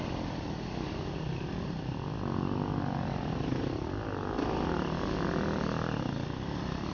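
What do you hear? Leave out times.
KTM enduro dirt bike engine running close up on a trail ride, its revs rising and falling over and over. A few sharp knocks come through.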